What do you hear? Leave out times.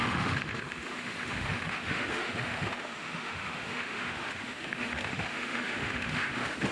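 Mountain bike rolling fast over a rocky dirt trail: steady tyre noise on gravel and dirt, with frequent short knocks and rattles as the bike hits bumps and stones.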